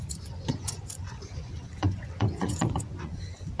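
Fishing rod, line and a small freshly caught fish being handled: a few sharp clicks and light rattles, a cluster about halfway through and another near the end, over a steady low rumble.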